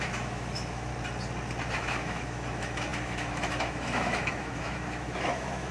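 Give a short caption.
Kobelco SK50P mini excavator's diesel engine running steadily, with scattered knocks and clatter over it.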